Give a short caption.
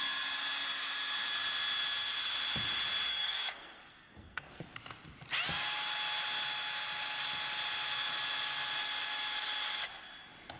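Milwaukee cordless electric screwdriver with a Phillips bit running at a steady pitch, backing out screws from the cover plate of a lithium e-bike battery.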